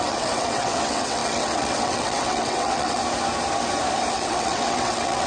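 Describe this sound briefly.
Milking machine's vacuum system running steadily, a constant mechanical drone with a hiss.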